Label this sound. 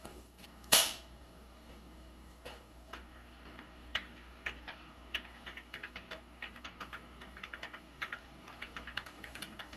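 printer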